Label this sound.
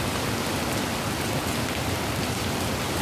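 rain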